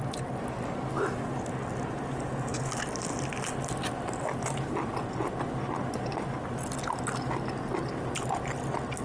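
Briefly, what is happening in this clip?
Close-up eating sounds: biting into and chewing tender boiled chicken, with many small wet mouth clicks and the tearing of meat pulled apart by hand, over a steady low hum.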